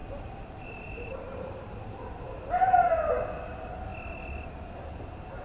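A canine howling: one long howl about halfway through that rises slightly, then slides down in pitch over about a second. A faint, thin, high steady tone runs underneath and swells briefly twice.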